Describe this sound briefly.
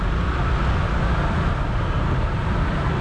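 Steady low rumble of a motorcycle being ridden along a wet road: its engine running, with tyre and wind noise.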